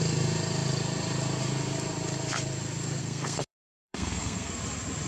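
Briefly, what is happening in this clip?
Steady low hum of a running motor.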